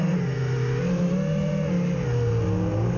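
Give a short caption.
FPV racing quadcopter's brushless motors and propellers whining, close to the onboard camera.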